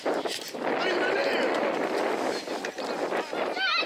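Young children shouting and calling out, several voices overlapping, with a couple of sharp knocks in the first second.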